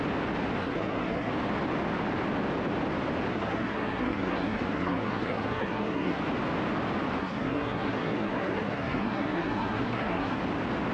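Steady drone of a Cessna T310R's twin engines and propellers, with airflow noise, heard inside the cabin in flight.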